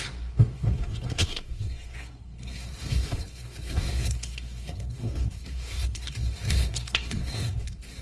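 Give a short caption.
Small wire brush scrubbing the threads inside a brass drain fitting: irregular scratchy, rasping strokes, heaviest in a few spurts.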